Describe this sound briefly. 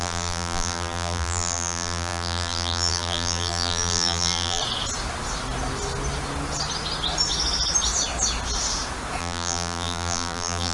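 Songbirds singing.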